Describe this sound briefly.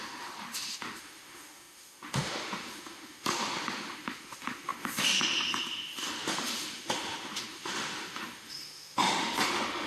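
Tennis balls bouncing and being struck by racquets, sharp separate knocks that echo in a large indoor tennis hall, with a few short shoe squeaks on the court.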